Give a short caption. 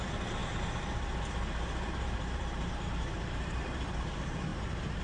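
Peterbilt semi truck's diesel engine running steadily at low speed as the truck creeps forward, heard from inside the cab, with a steady hum above the low engine note.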